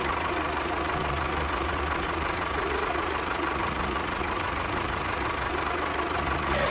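Tractor engine running with a dense, knocking clatter, starting with a rapid run of clicks and holding steady until it fades out near the end.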